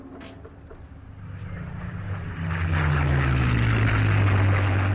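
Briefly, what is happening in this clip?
Propeller aircraft engines droning overhead.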